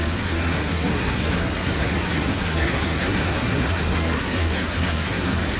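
Freight train's tank cars and hopper cars rolling past close by: a steady rumble of steel wheels on rail, with faint clicks as the wheels cross rail joints.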